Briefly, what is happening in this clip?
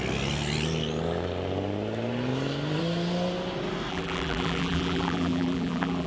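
Several cars in turn accelerating hard away, their engines and exhausts revving up in one rising sweep after another, with drops in pitch as they shift gears.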